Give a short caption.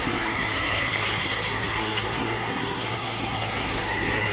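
JCB tracked excavator's diesel engine running steadily.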